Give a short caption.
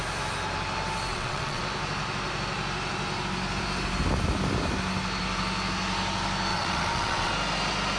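YTO 904 tractor's diesel engine running steadily under way, heard from inside the cab.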